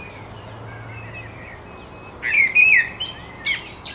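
Birds chirping and tweeting, a few faint calls at first, then a louder burst of quick chirps and whistled calls from about two and a half seconds in.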